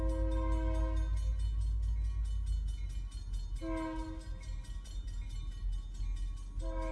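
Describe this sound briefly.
Diesel freight locomotive sounding its horn in the grade-crossing pattern of long, long, short, long, over a heavy low rumble from the engine and the rolling train.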